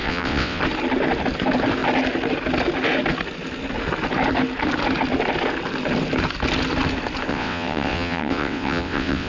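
Custom 29-inch hardtail mountain bike descending a steep, rooty dirt trail: tyres rolling over dirt and roots, with a dense run of knocks and rattles from the bike over the bumps.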